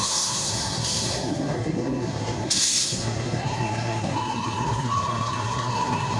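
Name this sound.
locomotive horn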